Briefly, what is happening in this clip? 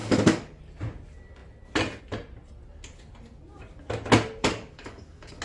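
Knocks and clatter from a new front shock absorber and metal strut parts being picked up and set in position at a metal workbench. About eight sharp knocks.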